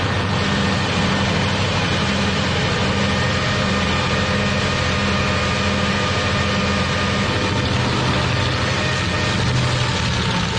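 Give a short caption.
Carlton 7015 tracked stump grinder running steadily under load, its engine driving the cutter wheel as it grinds into a stump.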